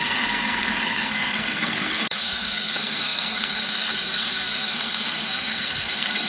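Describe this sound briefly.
Electric food processor motor running at speed with a steady whine.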